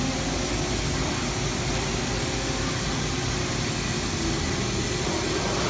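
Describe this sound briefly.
Steady whirring noise of running machinery and fans.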